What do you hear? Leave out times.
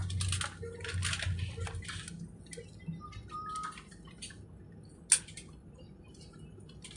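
Airliner cabin noise during taxi.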